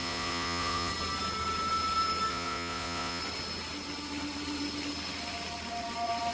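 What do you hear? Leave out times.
Steady engine and turbine noise of an aircraft flying over a lava field, a constant hum with a high whine over it.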